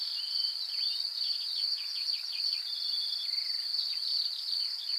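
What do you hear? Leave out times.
Insects trilling steadily at a high pitch, with birds calling over them in many quick, short falling chirps.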